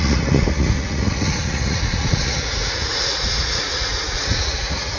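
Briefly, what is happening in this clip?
Oxy-fuel gas torch flame hissing steadily as it heats the bitumen coating tape being wrapped onto a steel pipe.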